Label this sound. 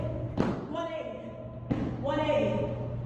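footsteps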